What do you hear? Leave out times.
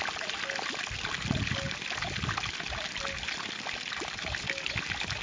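Water from a fountain jet falling as droplets and splashing steadily into a pond.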